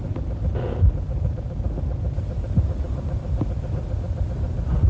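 Low steady hum and rumble with a few soft, low thumps, about a second in and again near the end, from instruments and an amplified bass being handled just before playing.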